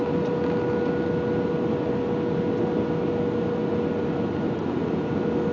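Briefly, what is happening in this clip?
Airbus A320 passenger-cabin noise in flight: a steady drone of engines and rushing air, with a constant hum running through it.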